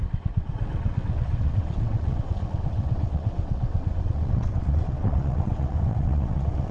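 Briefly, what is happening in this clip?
Motorcycle engine running steadily while riding, heard from the bike, with a fast even pulsing low down.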